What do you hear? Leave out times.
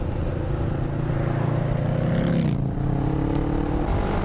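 Motorcycle engine running at road speed, heard from the rider's helmet or bike camera with wind rush.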